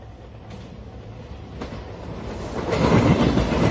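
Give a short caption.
JR Shikoku 2700 series diesel limited express train passing close by, its wheels clacking over the rail joints.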